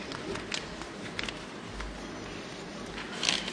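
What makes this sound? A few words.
rustling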